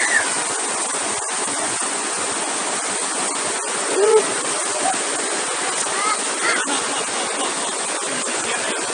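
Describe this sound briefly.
Shallow river rushing over stones and rocks: a steady, even hiss of flowing water, with faint distant voices now and then.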